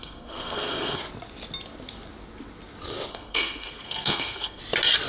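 Spoons and forks clinking against ceramic soup bowls and plates, with a few sharp clinks in the last couple of seconds. Near the start, a brief soft rattle of salt shaken from a small glass shaker.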